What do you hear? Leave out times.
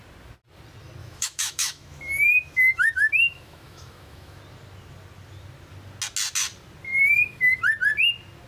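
Female white-rumped shama calling.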